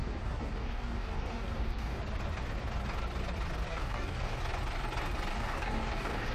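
Engine of a converted school bus idling close by: a steady low rumble.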